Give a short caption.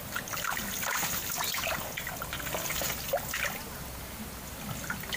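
Hands digging through wet mangrove mud and puddled water: faint, irregular squelches and small splashes.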